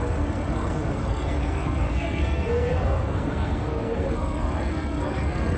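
Outdoor ambience: a steady low rumble with faint distant voices, and a thin high steady whine that grows louder about three and a half seconds in.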